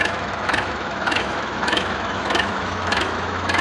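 Belarus tractor's diesel engine running steadily with a low drone while hitched to a fully loaded trolley, with a sharp knock about twice a second.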